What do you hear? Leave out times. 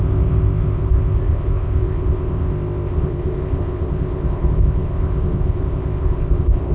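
Car driving on a country road, heard from inside the cabin: a steady low rumble of road and tyre noise.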